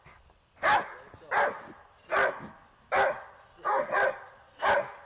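A dog barking again and again, about nine sharp barks roughly one every three-quarters of a second, with a quick double bark about four seconds in. It is play barking while the dog waits for a held-up ball to be thrown.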